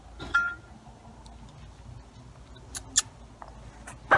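Backyard hens close by: a soft chicken chirp about half a second in, scattered light taps and clicks, and a brief louder rustle near the end.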